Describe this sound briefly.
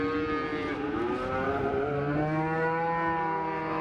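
Cattle mooing: a run of long, drawn-out moos one after another, some overlapping.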